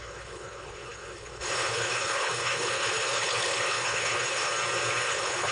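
Electric stand mixer running steadily, its wire whisk beating liquid batter ingredients in a steel bowl: a steady motor hum under a whirring, swishing noise. It comes in abruptly about one and a half seconds in, after faint room hiss.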